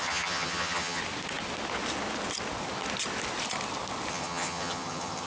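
Scattered sharp clicks and snaps of dry wooden kindling as sticks are laid on a small, just-lit campfire of paper and split wood, a few of them louder than the rest.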